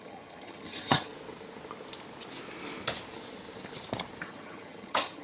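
Playing cards being pushed off the top of a deck one at a time, each card giving a short papery snap, about once a second.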